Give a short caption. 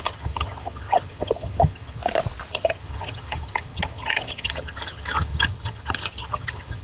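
A large dog chewing and gnawing raw bones, with irregular crunches and sharp cracks as its teeth break the bone.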